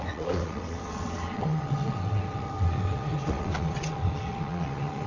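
Edwards Pearson press brake running: a steady low hum with a faint steady whine above it. A few light metallic clicks come about four seconds in, as a sheet-metal blank is set against the tooling and back gauge.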